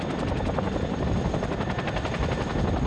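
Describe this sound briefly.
Boeing CH-47 Chinook tandem-rotor helicopter, the rapid beat of its rotor blades with a steady turbine whine over it, in several cut-together clips. It is loud while hovering low.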